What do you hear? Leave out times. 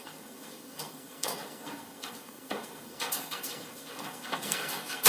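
Irregular clicks and taps of a kitten's claws and paws on the wire bars of a cage and a hanging fabric hammock as it plays.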